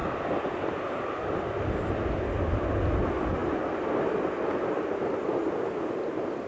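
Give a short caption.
Jet airliner engine noise.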